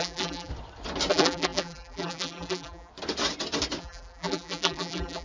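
Handheld herb cutter chopping fresh wild garlic leaves: quick clicky cuts, repeated in short bursts with brief pauses.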